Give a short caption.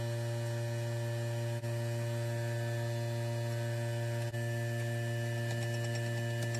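A steady electrical hum with a low buzz and many even overtones, unchanging in pitch, with a few brief dips.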